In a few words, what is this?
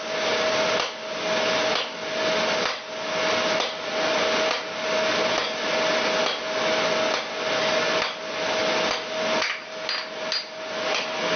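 hammer on anvil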